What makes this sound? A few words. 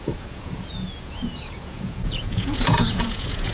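bird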